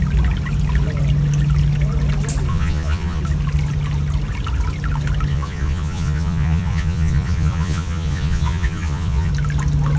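Shallow stream trickling over cobbles and gravel, a steady faint babble of small splashes, with a steady low hum underneath.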